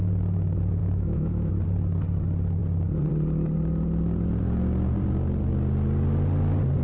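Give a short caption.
Yamaha MT-07's parallel-twin engine heard from the rider's seat, revving up and easing off several times with its pitch rising and falling.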